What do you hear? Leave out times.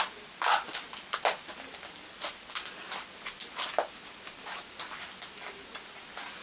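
Pink-tinted clear slime being squeezed and worked in the hands, giving scattered, irregular small clicks and pops.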